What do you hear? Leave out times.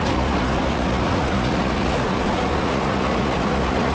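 Tatra tram running along the track, a steady rumble of wheels on rails heard from on board, with a few faint clicks.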